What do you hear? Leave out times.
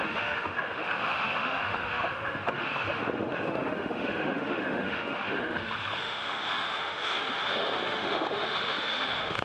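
Wind buffeting the microphone over water rushing and splashing against the hull of a sailing dinghy under way, a steady loud rush without a break.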